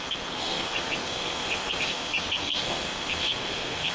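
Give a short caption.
Mallard ducklings peeping in the nest: many short, high peeps in clusters throughout, over a steady hiss.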